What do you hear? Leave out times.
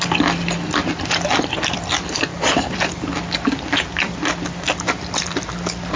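Two people chewing and crunching crispy pata, a deep-fried pork knuckle eaten by hand: a dense run of crisp crackles and mouth clicks, over a steady low hum.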